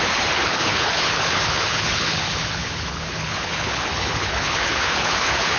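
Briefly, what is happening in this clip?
Small waves breaking and washing up a sandy beach.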